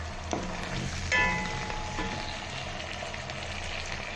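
Sliced potatoes and onions sizzling in hot oil in a pan with vinegar, soy sauce and chili sauce, stirred with a wooden spatula. Two knocks, the second about a second in with a brief ringing tone.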